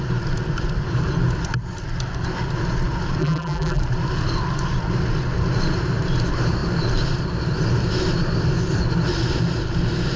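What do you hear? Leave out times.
Steady rush of wind and tyre noise from a mountain bike descending at speed, heard on a GoPro action camera, with a few sharp knocks as the bike takes bumps.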